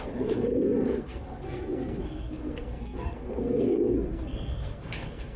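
Domestic pigeons cooing: two long, low coos, about a second in and around four seconds in, with fainter coos between.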